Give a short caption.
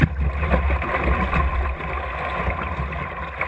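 Wind on the microphone making a steady low rumble, with water washing against the hull of an Optimist dinghy under sail and scattered sharp knocks from the hull and gear.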